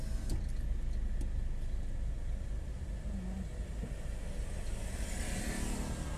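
Steady low rumble of a car's engine and tyres inside the cabin while the car moves slowly, with a few faint clicks. A brief hiss swells and fades about five to six seconds in.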